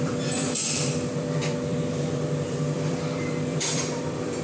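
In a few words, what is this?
smartphone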